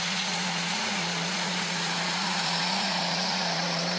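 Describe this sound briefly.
A 4x4 engine working hard under load as the vehicle climbs over large loose rocks.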